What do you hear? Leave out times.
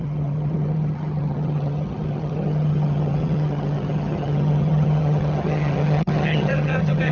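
A motor vehicle driving through a long road tunnel, heard from the back of the moving vehicle: steady engine and road noise with a low drone throughout.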